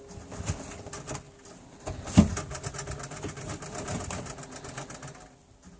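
Nesting hens making low, cooing clucks in plastic-bucket nest boxes, with rustling in the straw. There is a sharp knock about two seconds in, and the sounds die away near the end.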